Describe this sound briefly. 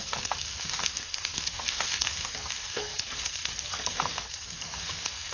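Chopped onion and garlic sizzling as they sauté in a nonstick frying pan, with a steady hiss. A plastic slotted spatula stirs them, making frequent light scrapes and taps.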